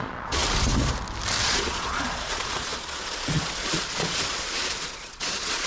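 Thin plastic parts bag crinkling and rustling as hands rummage through the fittings inside it, with a couple of dull knocks in the first second.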